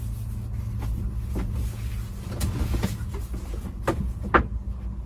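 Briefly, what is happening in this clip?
Fabric window shades being handled and fitted inside a van cab: soft rustling and scattered light clicks and taps.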